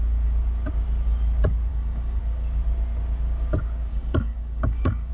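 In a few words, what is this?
computer clicks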